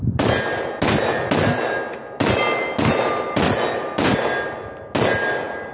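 Eight 9mm pistol shots fired at a steady pace from a Glock-pattern pistol with a linear compensator on the muzzle, each shot followed by a short metallic ring. The pistol cycles on every shot with 124-grain loads and a lightened 11-pound recoil spring.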